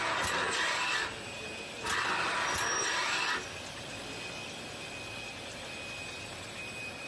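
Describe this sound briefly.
DGXQ-1 automatic capping machine on an engine-oil bottling line running.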